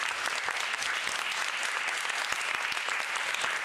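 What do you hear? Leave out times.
Final chord of a piano duet dying away.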